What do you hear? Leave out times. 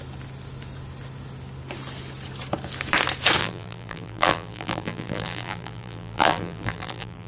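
Hands squishing, stretching and tearing thick pink slime, giving sticky crackles and sharp pops. The pops come in clusters.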